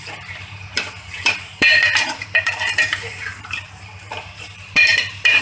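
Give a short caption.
Steel spoon stirring mutton pieces in a stainless steel pot, scraping and clinking against the metal.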